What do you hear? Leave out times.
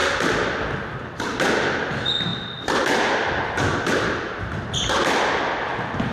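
Squash rally in an enclosed court.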